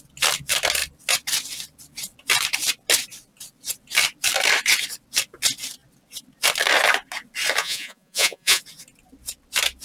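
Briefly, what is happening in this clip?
A deck of tarot cards being shuffled by hand: a long, irregular run of short papery swishes and slaps, with two louder ones in the later part.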